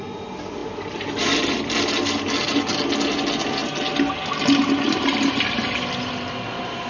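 A toilet flushing. The rush of water starts suddenly about a second in and runs on with uneven gurgling.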